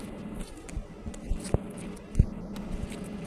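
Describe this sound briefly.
Hands fitting peel-off screw-cover stickers onto a storage unit's panels.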